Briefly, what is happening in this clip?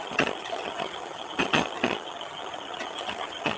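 Sweet appam frying in oil in a multi-cup appam pan, a faint sizzle under irregular light clicks and taps as each appam is turned over in its cup.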